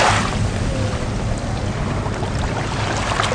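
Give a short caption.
Seaside ambience: a steady low rumble.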